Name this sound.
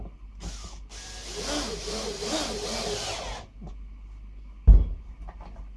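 cordless drill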